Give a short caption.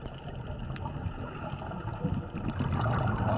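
Scuba diver breathing through a regulator underwater.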